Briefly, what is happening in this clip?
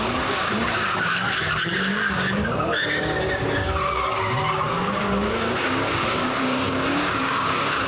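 Fox-body Ford Mustang drifting.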